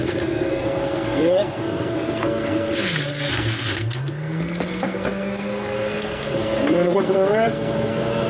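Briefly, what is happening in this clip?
Electric centrifugal juicer running with a steady motor whine.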